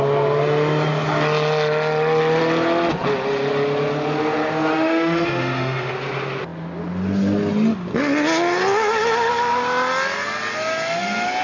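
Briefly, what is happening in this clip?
High-performance car engines revving hard, cut together from several clips.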